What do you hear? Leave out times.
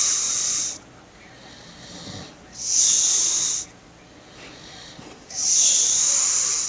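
A sleeping person snoring.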